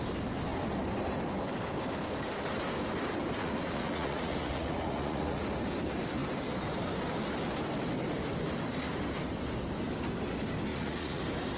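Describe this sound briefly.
Freight train of covered hoppers and tank cars rolling through a grade crossing.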